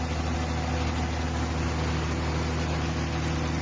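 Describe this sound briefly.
MAN diesel engine of a 350 kVA generator set running steadily after repair work, a loud, even mechanical hum.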